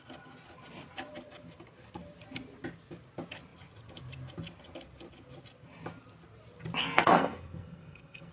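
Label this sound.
electric planer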